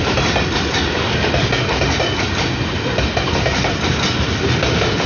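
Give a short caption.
Parcel train's covered wagons passing close at speed, their wheels clacking steadily over rail joints.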